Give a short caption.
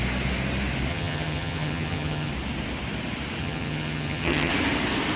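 Street traffic on a wet road: a steady hiss of tyres with low engine rumble from passing cars.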